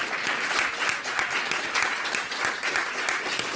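Audience applauding, with individual sharp claps standing out above the rest.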